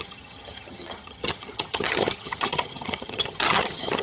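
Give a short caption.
Close-up handling noise: cloth rustling against the microphone with scattered clicks and knocks as the camera is moved about and set in place.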